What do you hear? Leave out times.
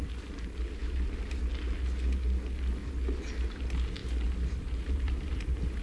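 Wind rumbling on a handlebar-mounted microphone as a bicycle rolls along a rough concrete road.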